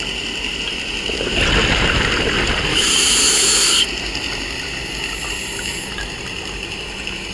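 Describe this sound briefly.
Scuba diver breathing through a regulator underwater.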